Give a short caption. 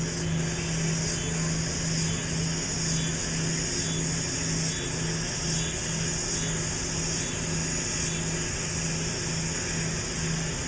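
Steady low engine hum, pulsing evenly, with faint quick ticks repeating high above it.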